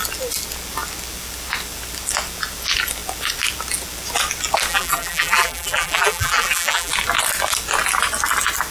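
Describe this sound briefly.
Knife cutting and hands pulling at plastic packaging wrap: irregular crinkling and crackling.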